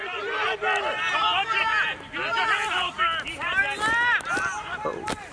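Several voices shouting and calling at once across a rugby field, overlapping one another, with one sharp click near the end.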